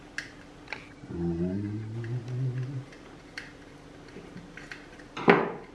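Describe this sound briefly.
Small metal clicks and taps of a screwdriver working a screw out of a red part of a mini metal lathe.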